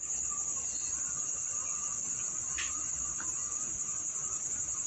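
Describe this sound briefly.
Night insects chirring: a steady, shrill high trill that starts abruptly a moment in, with a few faint clicks over it.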